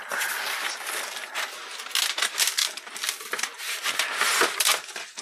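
Cardboard shipping-box flaps being folded open by hand, scraping and rustling, with sharp crackles from the plastic air-cushion packing underneath.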